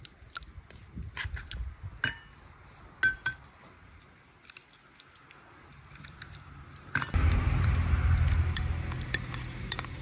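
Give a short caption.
Light clinks and clicks of dishes and utensils being handled, a few ringing briefly.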